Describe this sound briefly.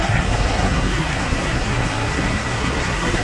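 Passenger train running.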